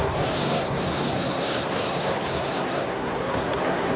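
Chalk writing on a chalkboard: a faint run of short scratching strokes lasting about two and a half seconds.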